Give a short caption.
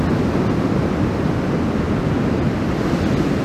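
Waves breaking and whitewater washing in: a steady, even surf noise.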